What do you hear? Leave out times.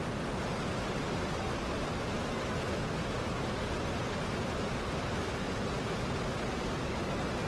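Floodwater pouring over a weir and churning in the spillway below, a steady, unbroken rush of water.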